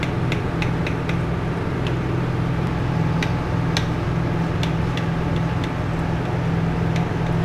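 A knife clicking against the plate as it cuts through soft steamed dhokla: light, irregular clicks, several a second at first and fewer later, over a steady low hum.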